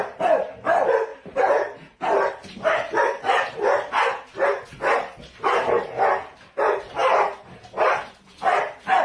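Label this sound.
dog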